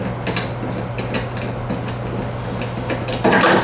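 Plastic handle knobs being unscrewed from a lawn mower's handle bolts, with small scattered clicks, then a louder short clatter about three and a half seconds in.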